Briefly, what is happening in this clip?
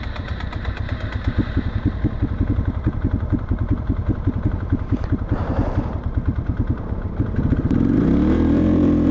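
Hero XPulse single-cylinder motorcycle engine starting and running with uneven, pulsing beats.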